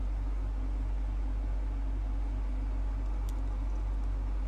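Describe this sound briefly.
Steady low hum with no change in level.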